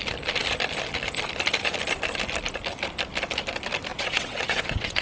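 Dog wheelchair's wheels rolling briskly over coarse asphalt, with a fast, irregular clicking rattle.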